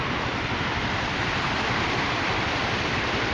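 Small ocean waves washing up over the sand at the water's edge: a steady rush of surf.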